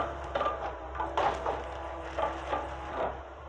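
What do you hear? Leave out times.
Tracked forestry harvester with a Waratah H414 head at work in pine thinning: engine and hydraulics running under repeated knocking and cracking of wood.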